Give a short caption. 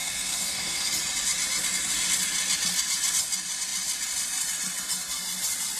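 Steam hiss from the Great Western Railway Manor Class 4-6-0 steam locomotive No. 7820 Dinmore Manor as it runs into the platform.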